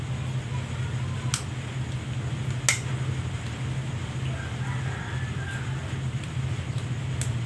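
Steady low hum with three sharp clicks from handling an air rifle, the loudest about two and a half seconds in.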